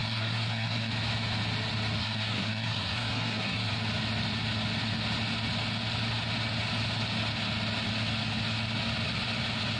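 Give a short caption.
John Deere sugarcane harvester and a tractor hauling its cane wagon running as they cut and chop cane: a steady engine drone with a low hum.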